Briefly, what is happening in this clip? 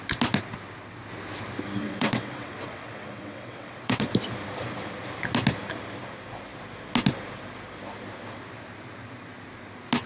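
Computer mouse clicks: a dozen or so sharp single clicks at irregular intervals, some in quick pairs and small clusters, over a faint low hum.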